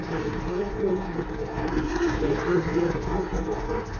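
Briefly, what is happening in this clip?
Case IH 1056 XL tractor's six-cylinder diesel engine running under load, heard from inside the cab while pulling harrows.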